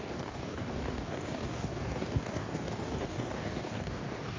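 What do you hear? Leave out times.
Steady rain falling, mixed with the rush of muddy floodwater running in a stream.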